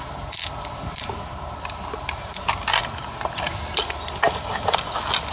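Scattered small wet clicks and squelches from fingers working pearls out of an opened freshwater mussel's soft flesh, irregular and several a second, with one sharper click about halfway through.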